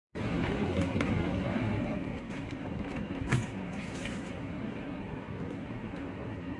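Cooking oil poured in a thin stream from a plastic pouch into a large empty metal pot, splashing steadily onto the pot's bottom, over a steady background hiss. It starts after a brief moment of silence, with a short click about three and a half seconds in.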